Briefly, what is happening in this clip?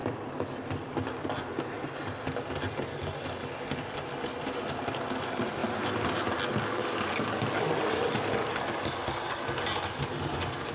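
Model trains running round a loop of track: the motor hum and wheel rumble of an H0 Märklin E41 electric locomotive with its coaches on Märklin K-Track, with sharp clicks as wheels pass rail joints.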